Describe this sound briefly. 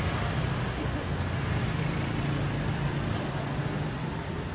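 Street traffic: a steady engine hum from passing or idling road vehicles.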